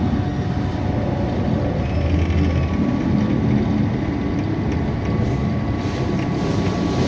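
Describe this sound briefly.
MINGDA MD-6L large-format 3D printer running a print: its stepper motors whir, the pitch shifting now and then as the fan-cooled print head travels over the part, over a steady machine hum.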